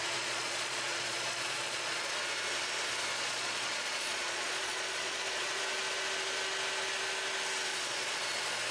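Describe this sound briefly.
Birds chirping.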